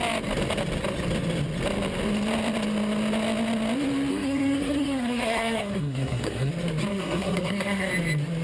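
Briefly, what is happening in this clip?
Heard from inside the cabin, the Honda engine of a four-wheel-drive Fouquet rally car is run hard at high revs, held near the top with brief steps at gear changes.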